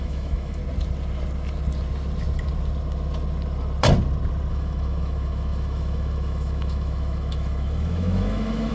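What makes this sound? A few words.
car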